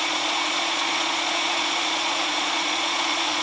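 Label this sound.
heat gun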